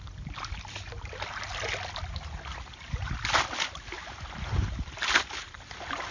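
Water splashing and sloshing as a cast net is hauled up and shaken out by people wading in a muddy canal, with two louder splashes about three and a half and five and a half seconds in.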